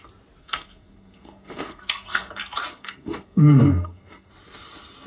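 Close-up mouth sounds of someone eating: chewing with wet clicks and smacks, then a loud hummed 'mmm' that falls in pitch about three and a half seconds in.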